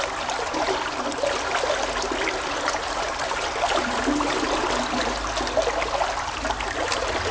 Soundscapes > Nature
A recording of water passing through a small tunnel.